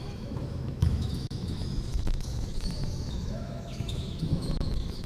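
Basketball being dribbled on a wooden court during play, with several sharp bounces in clusters.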